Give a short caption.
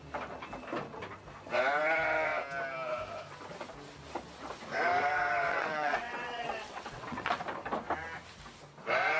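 Sheep bleating over and over at feeding time.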